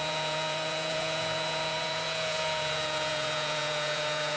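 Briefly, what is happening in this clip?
Hitachi planer-thicknesser's electric motor and cutter head running at full speed with a steady high whine while a board is planed.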